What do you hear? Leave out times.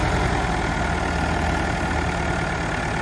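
Massey Ferguson 4253 tractor's diesel engine starting up.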